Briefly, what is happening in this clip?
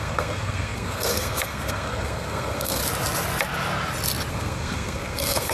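Knife slicing a red onion on a wooden chopping board.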